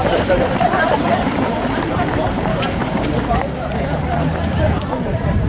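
Footsteps of a large group of runners in running shoes on a paved path as the pack passes, with voices and a laugh near the start. A low steady hum comes in briefly around the middle.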